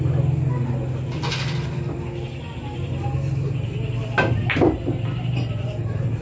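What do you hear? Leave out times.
A pool shot.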